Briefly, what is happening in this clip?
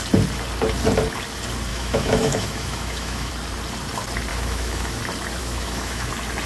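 Sweet potato slices frying in hot oil and melted brown sugar.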